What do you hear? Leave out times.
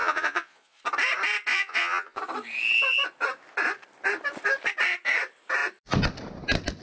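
Duck calls blown hard in quick, rhythmic runs of quacks.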